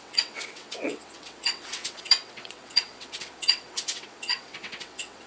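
Light metal clinks and taps of a small utensil against the foil-lined baking tray and butter bowl as melted butter is spread over fish fillets, irregular at about two to three a second.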